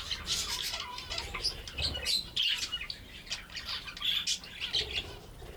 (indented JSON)
{
  "title": "Gruta, Lithuania",
  "date": "2015-09-11 19:30:00",
  "description": "little zoo's inhabitants, parrots",
  "latitude": "54.02",
  "longitude": "24.08",
  "altitude": "106",
  "timezone": "Europe/Vilnius"
}